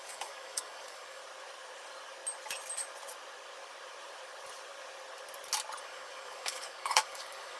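Light clicks and taps of wooden chopsticks against each other and the food and box as slices and shiso leaves are placed, scattered and irregular over a faint steady hiss; the sharpest click comes near the end.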